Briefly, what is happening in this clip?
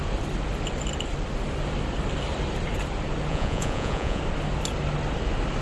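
Steady city street ambience: a low rumble of traffic and background noise.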